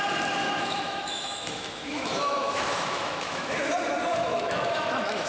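Indoor basketball game: sneakers squeaking on the court floor and a ball being dribbled, with players' voices, echoing in a large gym.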